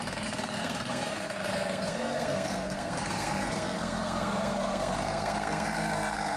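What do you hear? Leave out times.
Small motorcycle engines running steadily at low speed while the two bikes carry a heavy log slung between them.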